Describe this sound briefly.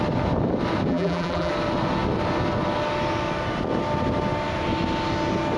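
Machinery running steadily with a constant whine over a low rumble.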